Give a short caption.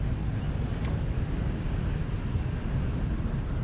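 Steady low rumbling background noise.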